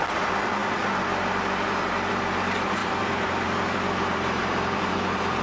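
Engine of a stripped-out competition car heard from inside its bare cabin, loud and held at fairly steady revs while driving, with dense road and mechanical noise.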